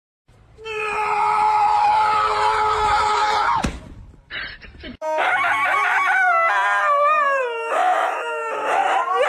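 Husky howling: a long, nearly steady howl, then a string of wavering howls that slide up and down in pitch.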